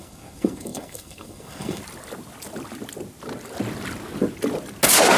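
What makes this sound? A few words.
shotgun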